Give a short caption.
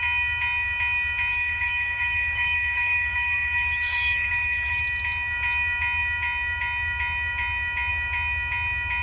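Crossing bell ringing steadily over the low rumble of an approaching BNSF GE ES44DC diesel locomotive.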